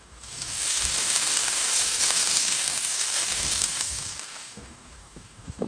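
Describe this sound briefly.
Ribeye steaks sizzling hard on hot cast iron over lump charcoal, in two loud spells with a short break between them.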